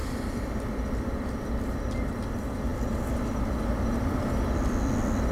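Falcon 9 first stage's nine Merlin engines heard as a steady low rumble during the climb off the pad, growing slightly louder.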